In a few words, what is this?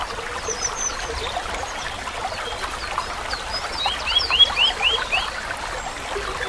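stream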